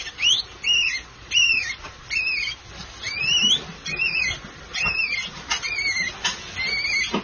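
A newborn hairless mouse squeaking repeatedly while held in a frog's mouth: about ten short, high-pitched squeaks, each wavering up and down in pitch, coming a little under a second apart.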